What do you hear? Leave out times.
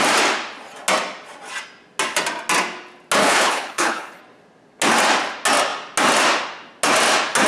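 Hammer beating 18-gauge sheet steel over a steel pipe, shaping a curved repair panel. A fast, continuous run of blows comes first.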